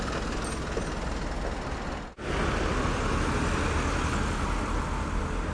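Steady street traffic noise heard from a moving bicycle, a continuous rumble and hiss of passing vehicles. It cuts out completely for an instant about two seconds in.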